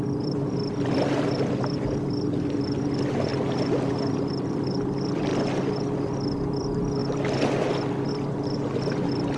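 Oars of an inflatable pontoon boat dipping and pulling through the water, with a swish of water about every two seconds. Under it runs a steady low hum and a high chirping repeated about four times a second.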